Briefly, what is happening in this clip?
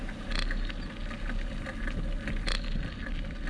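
Steady wind rush and low rumble on the microphone of a bicycle-mounted camera while riding over pavement, with scattered clicks and knocks through it.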